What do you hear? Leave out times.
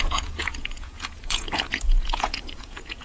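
Close-miked eating sounds of a person chewing and biting creamy spaghetti and braised chicken, a steady run of small wet mouth noises.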